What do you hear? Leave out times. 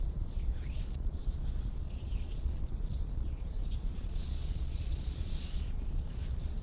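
Hand sounds close to the microphone.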